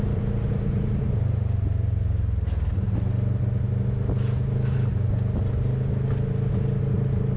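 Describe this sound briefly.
Engine of a Polaris RZR side-by-side running steadily as it drives along a trail, heard from on board, its pitch shifting a little a few times with the throttle.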